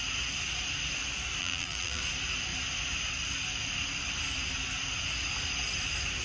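Steady outdoor background noise: a low rumble of wind on the microphone under a steady high hiss, with no distinct animal calls.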